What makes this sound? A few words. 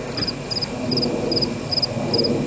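cricket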